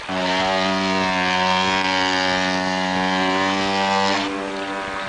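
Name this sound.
ship horn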